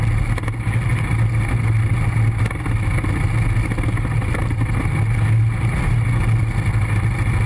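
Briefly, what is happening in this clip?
ATV engine running steadily while riding.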